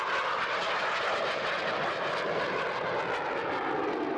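A CF-18 Hornet fighter's twin General Electric F404 turbofan engines in flight, a loud, steady rushing jet noise as the aircraft passes and pulls up.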